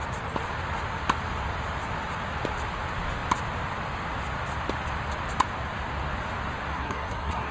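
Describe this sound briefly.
Tennis ball struck by a racquet during a baseline rally.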